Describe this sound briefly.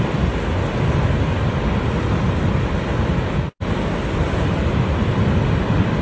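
Large waterfall heard from its brink: a steady, deep rushing noise, strongest in the low rumble.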